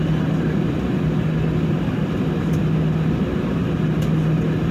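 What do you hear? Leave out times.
Airbus A320 cabin noise while the airliner stands on the ground with its engines idling: an even rush of air under a low hum that throbs at a slow regular pace.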